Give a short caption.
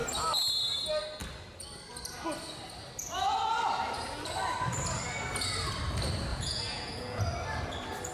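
Basketball game sounds echoing in a gym: the ball bouncing on the floor in repeated thuds, short high sneaker squeaks, and players' voices calling out.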